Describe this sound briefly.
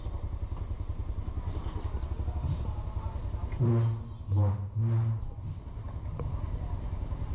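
Road traffic: motorbike and vehicle engines running close by in a steady rumble.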